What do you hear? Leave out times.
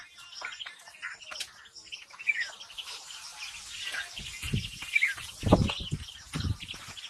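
Ducklings peeping: many short peeps, each falling in pitch, with scattered dull thumps among them.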